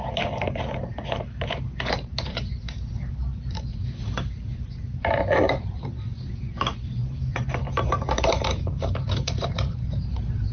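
Wooden pieces of a Melissa & Doug Take-Along Tool Kit clicking and knocking together as toy nuts, bolts and bars are fitted and screwed on by hand, in short irregular taps. A louder clatter comes about five seconds in.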